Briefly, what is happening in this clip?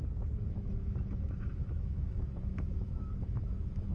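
Wind buffeting the microphone in flight under a parasail: a steady, heavy low rumble with a faint constant hum under it.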